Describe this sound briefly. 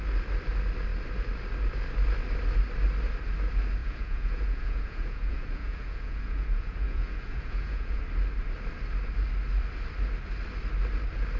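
Motorcycle ridden at road speed: steady wind rush and buffeting on the helmet-mounted camera, with the engine running underneath.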